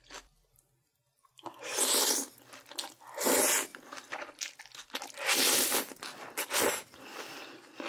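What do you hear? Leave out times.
Close-miked eating of bulgogi beef. It starts fairly quiet.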